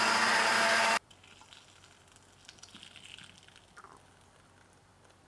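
High-powered blender running at full speed on a hot sauce purée, with a steady whine, then cutting off abruptly about a second in. After that comes faint pouring of the thick sauce from the blender jar into a glass bottle.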